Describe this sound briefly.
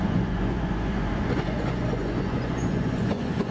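A passenger train running through the station.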